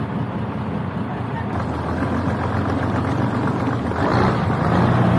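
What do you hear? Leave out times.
Engine of a motorized bangka running steadily.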